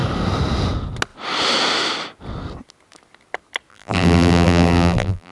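A person breathing hard close to the microphone: a series of breaths about a second long each, with short gaps and a couple of small clicks between them.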